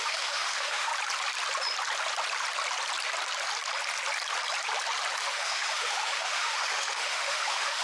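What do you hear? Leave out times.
Shallow stream flowing over stones and pebbles in a rocky bed: a steady rush of water with small trickles around the rocks.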